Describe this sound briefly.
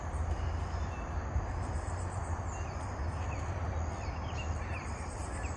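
Mangrove swamp ambience: many small birds giving short falling chirps over a steady low rumble.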